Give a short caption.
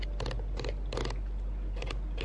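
Small cardboard box being handled in the hands.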